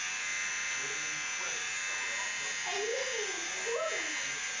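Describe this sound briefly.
Corded electric hair clippers running with a steady buzz as they cut a boy's hair into a temp fade.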